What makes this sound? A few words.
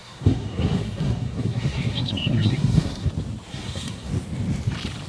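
wind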